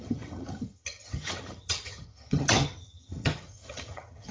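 Irregular wooden knocks and clunks, several of them spread about a second apart, as the freshly undercut piece at the bottom of a door jamb is knocked loose. The oscillating multi-tool is switched off.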